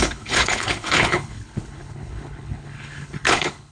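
Metal hand tools (screwdrivers, pliers) clinking and clattering against each other as a hand rummages through a small tray of them: a few sharp rattles in the first second and a half, and another about three and a half seconds in.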